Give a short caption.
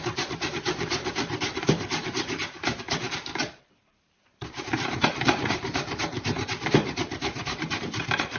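Peeled apple being rubbed back and forth over the steel grating insert of a plastic hand grater.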